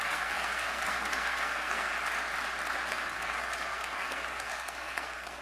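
Congregation and clergy applauding, a steady dense patter of clapping that tapers off slightly near the end.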